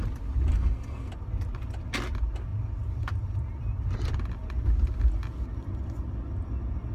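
Car driving, heard from inside the cabin: a steady low rumble of engine and road noise, with a few sharp light clicks, the clearest about two and four seconds in.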